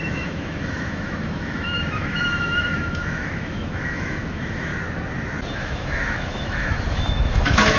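Crows cawing repeatedly over a low steady rumble. Near the end, a BMX bike hits a steel handrail and grinds along it: a loud metallic scrape lasting about a second, the loudest sound here.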